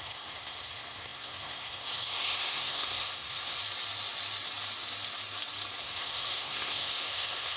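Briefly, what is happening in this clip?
Chicken tenderloin skewers sizzling in lightly oiled frying pan.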